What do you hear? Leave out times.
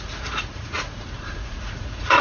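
A few light clicks and knocks from hands working at a motorcycle's rear bodywork and its push-in trim clips.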